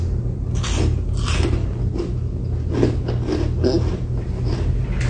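Hot Cheetos being bitten and chewed up close, a few irregular crunches through the middle, with a sharp click near the end over a steady low hum.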